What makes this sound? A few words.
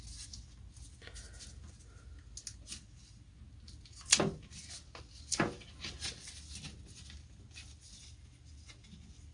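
shrink-wrap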